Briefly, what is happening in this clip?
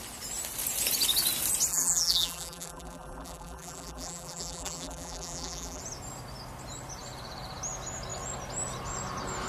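Small birds singing and calling, several overlapping chirps and trills, over a steady low background rumble.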